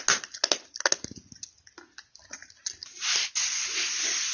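A cat biting and chewing on the string of a wand toy: a quick run of small crunching clicks, then a steady rustling hiss from about three seconds in.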